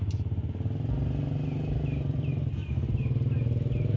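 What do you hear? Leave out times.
Small motorcycle engine running close by with a steady low pulsing note.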